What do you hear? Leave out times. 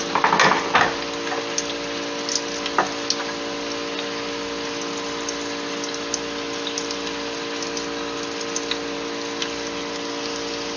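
Potato balls deep-frying in hot oil in a pan: a steady sizzle with scattered small pops.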